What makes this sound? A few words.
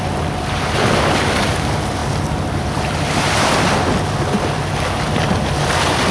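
waves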